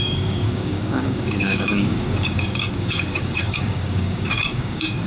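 Metal lid of a stainless steel tumbler handled by hand: scattered small clicks and clinks, a few with a brief ring.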